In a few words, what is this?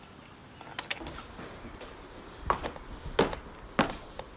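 ratchet wrench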